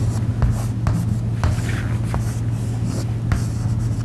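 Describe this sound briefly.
Chalk writing on a chalkboard: faint, irregular ticks and short scratches as lines, arrows and boxes are drawn, over a steady low hum.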